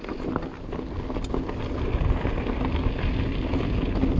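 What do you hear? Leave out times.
Mountain bike ridden along a singletrack trail: wind buffeting the microphone, tyres rolling over dirt and roots, and frequent knocks and rattles from the bike, over a steady low hum.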